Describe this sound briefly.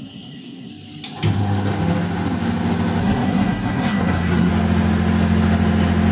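Two short keypad beeps from a Dawlance microwave oven.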